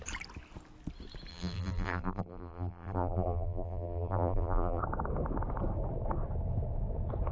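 Stream water splashing at the surface, then, about two seconds in, the muffled, rushing noise of the canal's current heard with the microphone underwater, all the high sounds cut away.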